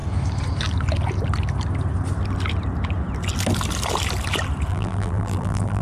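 A hooked flathead thrashing and splashing at the water's surface beside a kayak, with a cluster of louder splashes about three and a half seconds in as it is lifted clear of the water. A steady low rumble runs underneath.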